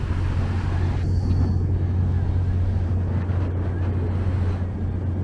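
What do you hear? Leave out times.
Outdoor street ambience with a steady low hum of vehicle engines.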